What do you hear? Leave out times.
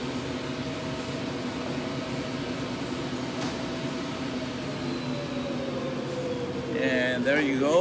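Maha chassis dynamometer's rollers and drive motor running steadily at about 20 mph.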